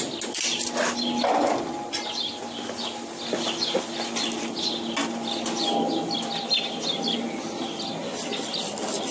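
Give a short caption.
A chef's knife slicing through grilled pork on a wooden end-grain cutting board, with repeated taps and knocks of the blade on the wood.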